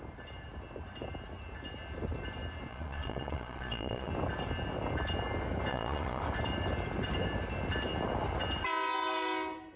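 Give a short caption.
BNSF 1637, an EMD SD40-2 diesel locomotive, rumbling past close by as its air horn sounds several blasts.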